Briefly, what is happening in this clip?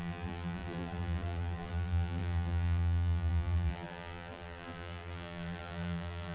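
Jeep engine running with a steady low drone, heard from inside the cabin while driving a rough dirt track.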